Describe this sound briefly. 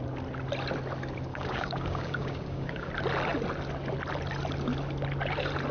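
Kayak paddle strokes and water splashing and lapping against the kayak's hull, in a continuous stream of small splashes.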